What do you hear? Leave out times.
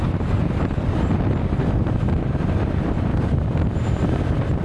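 Loud, steady wind noise rumbling on an action camera's microphone on a moving Honda Forza 350 scooter, with the scooter's engine and road noise mixed in underneath.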